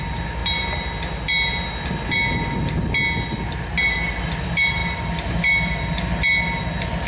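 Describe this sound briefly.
GE ES40DC locomotive with its GEVO V12 diesel approaching and passing close by.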